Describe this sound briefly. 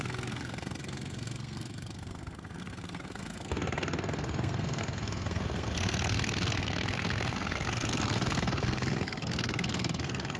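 Engines of several racing lawn mowers running and revving as the mowers race past, the sound swelling and fading as they come and go.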